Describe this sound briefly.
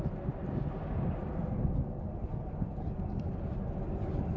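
River cruise ship's engines running, a steady low rumble.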